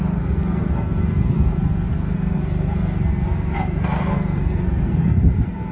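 Truck engine idling steadily with an even low hum, fading somewhat about five and a half seconds in.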